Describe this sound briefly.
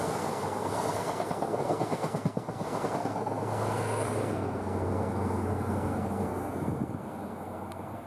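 A long loaded freight train of covered steel-coil wagons rolling past close by, wheels clattering over the rail joints.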